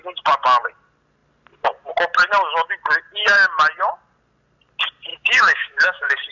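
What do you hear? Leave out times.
A caller's voice speaking over a telephone line, thin and narrow-sounding, in steady phrases broken by short pauses. A faint low hum on the line shows in the gaps.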